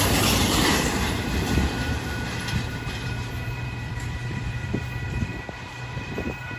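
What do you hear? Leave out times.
Union Pacific intermodal freight train passing at close range: a steady rumble of steel wheels with clicks over rail joints.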